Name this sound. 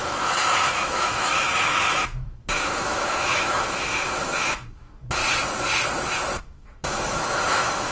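airbrush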